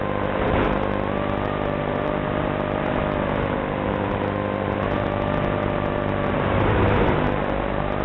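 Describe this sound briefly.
Eachine Wizard X220 quadcopter's brushless motors whining in flight.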